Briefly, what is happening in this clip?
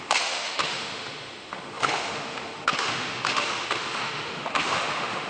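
Basketballs bouncing on a hardwood gym floor: irregular sharp thuds, each echoing in the large hall.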